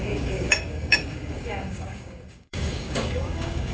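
Tableware clinking twice, two sharp ringing clinks about half a second apart early in the second, over a steady low hum of restaurant room noise. The sound cuts out for an instant about two-thirds of the way through, at an edit.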